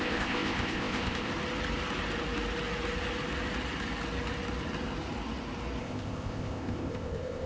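00 gauge model freight train with a long rake of bogie tank wagons running on the layout: a steady rumble with a held hum, easing slightly in the last few seconds as the train passes.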